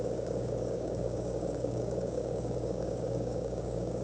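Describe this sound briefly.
Steady low mechanical hum with a faint hiss, running evenly without change.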